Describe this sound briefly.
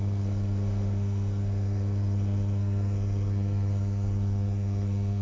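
Steady low electrical hum with a buzzy row of higher overtones and faint hiss, unchanging throughout.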